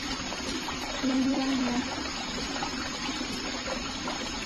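Steady trickle of running water. A faint short voice is heard about one and a half seconds in.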